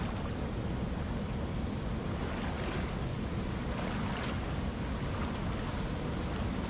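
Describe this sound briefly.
Whitewater rapids of a mountain river rushing over boulders.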